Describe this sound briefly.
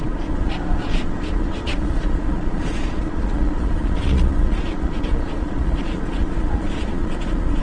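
Felt-tip marker writing on paper: a quick, irregular run of short strokes, over a steady low hum.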